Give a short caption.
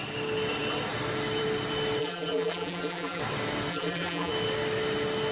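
High-frequency WT62 spindle of a dental milling machine, milling ceramic.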